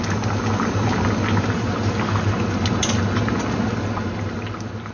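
Dakbokkeumtang (spicy braised chicken stew) bubbling in an enamel pot on a gas burner, a dense crackling simmer over a steady low hum, with a few light ticks about three seconds in.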